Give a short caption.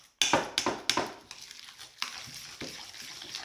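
Ricotta ravioli filling (ricotta, parsley, egg and parmesan) being mixed by hand in a ceramic bowl: irregular wet squelching and scraping strokes.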